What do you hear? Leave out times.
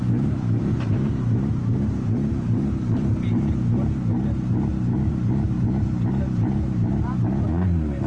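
A small hatchback race car's engine. First it revs and comes off the throttle through a hairpin. After a sudden cut it idles loud and lumpy close up.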